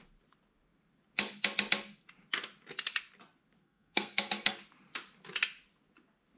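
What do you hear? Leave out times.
Ratchet wrench clicking in short bursts of rapid clicks, a dozen or so with brief pauses between, as connecting-rod cap bolts on a 2JZ bottom end are run up in torque.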